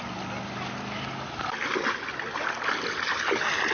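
Water splashing and sloshing as a small child wades through shallow lake water, irregular and choppy from a couple of seconds in. Before that, a low steady hum.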